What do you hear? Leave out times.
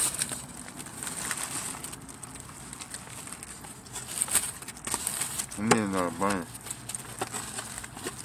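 A man biting into and chewing a large cheeseburger: soft, scattered mouth and food noises, with faint crinkling from the paper wrapper.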